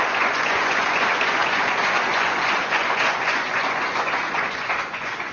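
A large audience applauding, steady clapping that thins out near the end.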